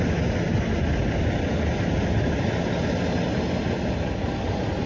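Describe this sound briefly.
Semi truck's diesel engine running with a steady low rumble.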